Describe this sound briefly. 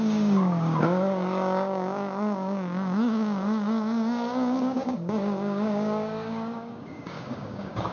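A succession of small rally cars at full throttle on a tarmac stage: each engine revs up and drops back again and again through the gear changes as the car passes, with tyres squealing in the corners.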